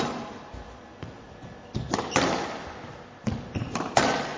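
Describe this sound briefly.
Squash rally.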